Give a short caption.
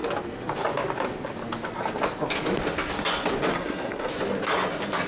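Fairing panels being handled and fitted onto a motorcycle design mock-up: irregular clicks, knocks and light scrapes of the parts against each other and the frame.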